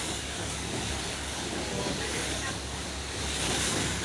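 A boat under way: a steady low engine drone under wind and rushing-water noise, with a louder swell of hiss near the end.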